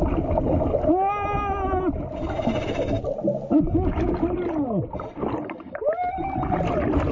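Scuba diver's voice muffled through the regulator underwater: three drawn-out vocal sounds, each rising and then falling in pitch, over a rumble of breathing and bubbles, with a short hiss of an inhale from the regulator in the middle.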